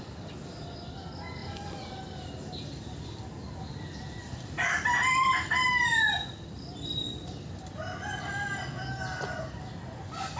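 Roosters crowing: one loud crow about halfway through, with a brief break in the middle, and several fainter crows before and after it.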